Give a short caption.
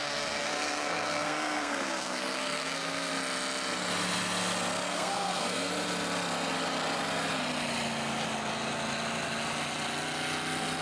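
Several off-road race buggies and trucks with their engines revving hard.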